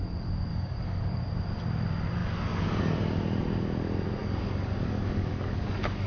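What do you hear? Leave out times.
Road traffic: cars and motorcycles passing on a road, engines running with several pass-bys.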